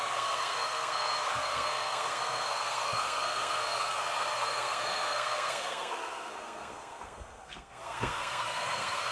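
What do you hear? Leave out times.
Corded handheld electric paint sprayer running steadily with a high motor whine as it sprays paint.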